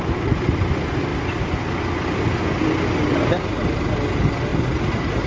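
Steady low rumble of motor vehicle noise, with faint indistinct voices about two and a half seconds in.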